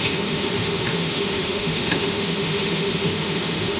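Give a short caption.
Marinated pork chops sizzling steadily as they fry in a pan, over a faint steady hum.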